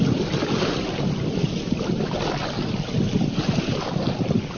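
Wind buffeting the microphone over choppy lake water, with small waves lapping.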